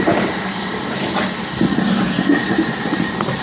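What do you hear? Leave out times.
A kitchen faucet running into a stainless steel sink, rinsing a plastic colander.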